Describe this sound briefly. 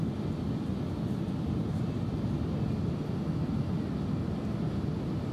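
Steady low rumble inside the passenger cabin of an Airbus A380 descending to land: engine and airflow noise, unchanging throughout.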